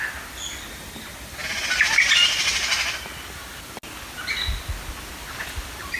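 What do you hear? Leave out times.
Small birds chirping.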